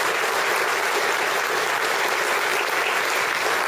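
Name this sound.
applause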